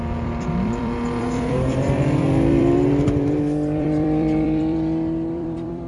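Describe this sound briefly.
Car engine accelerating hard.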